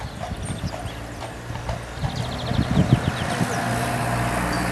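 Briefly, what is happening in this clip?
Hooves of a Breton draft mare and a young horse clip-clopping on a road as the horses draw a covered wagon.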